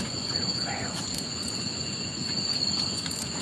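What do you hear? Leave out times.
Steady high-pitched chorus of night insects such as crickets, holding two even pitches.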